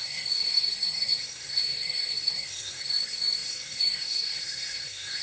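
Exceed toy helicopter's small electric rotor motors whining faintly at a high pitch as it hovers, the pitch dipping briefly and recovering about three times.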